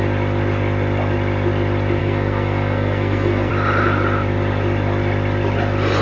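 Steady low electrical hum with a stack of even overtones, unchanging throughout, with a faint rustle near the end.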